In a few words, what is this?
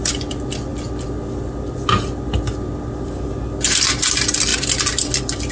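spatula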